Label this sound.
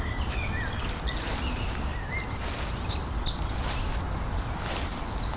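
footsteps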